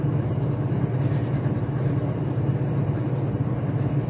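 Pencil shading on paper: rapid back-and-forth scratchy strokes of the graphite laying down an even tone.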